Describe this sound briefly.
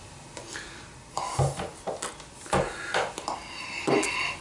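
A man making breathy sounds with his mouth instead of words.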